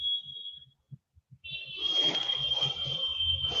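A steady high-pitched whine that breaks off about a second in and comes back after a brief gap, with a faint hiss beneath it.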